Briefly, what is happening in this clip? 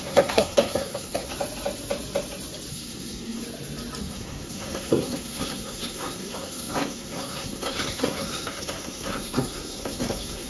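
Scattered light clicks and taps of paintbrushes, plastic paint palettes and cups handled on a stone countertop, with faint children's voices now and then.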